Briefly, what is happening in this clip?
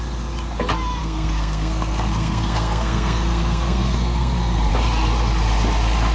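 Volvo EW145B wheeled excavator's diesel engine running as it digs, with its pitched tones coming and going as the boom and bucket work.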